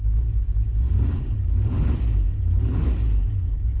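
Car engine and exhaust making a loud, deep rumble that swells a few times as it is revved, from the 1967 Ford Country Squire station wagon shown on the title card.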